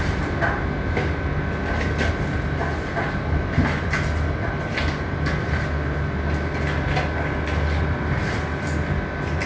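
Light, irregular clicks, knocks and rustles of kitchen scraps being picked from a tray and pushed into a plastic container for composting, over a steady background hum.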